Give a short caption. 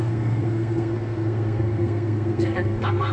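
A car's engine and road noise heard from inside the moving cabin, a steady low drone.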